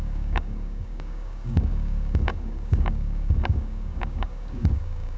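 12-inch Infinity Reference subwoofer playing a steady deep bass test tone at about 200 watts, with a dozen or so sharp knocks at uneven intervals over it. The tester hears the driver as 'punching', a sign it is near its limit.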